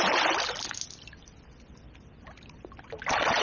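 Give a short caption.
Hooked tench thrashing at the surface as it is played to the landing net: a few small splashes.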